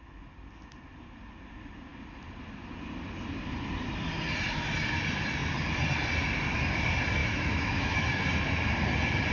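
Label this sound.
train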